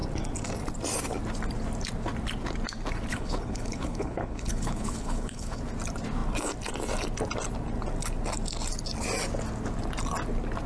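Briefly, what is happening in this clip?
Close-miked eating sounds: a person biting into and chewing braised stuffed intestine, with many quick, irregular clicks and smacks of the mouth and food.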